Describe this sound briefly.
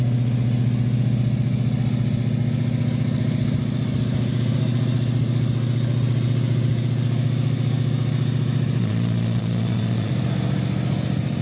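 Ford GT40 replica's engine idling steadily with a deep, even note.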